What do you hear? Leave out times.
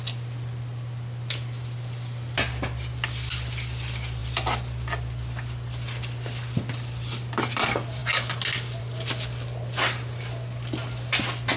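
Hand tools clicking and clinking against metal in irregular runs, with a few quick clusters of clicks, as the front drive shaft bolts on a 2016 Chevy Suburban are worked loose.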